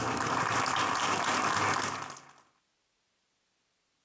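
Audience applauding, fading away and cut to silence about two and a half seconds in.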